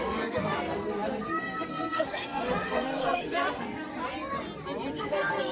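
Many children and adults chattering at once, a steady babble of overlapping voices with no single speaker standing out.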